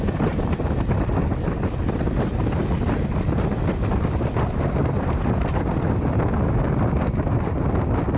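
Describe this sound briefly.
Steady wind buffeting on a helmet-mounted microphone while riding a maxi scooter at about 30 to 55 km/h, with the scooter's running and road noise underneath.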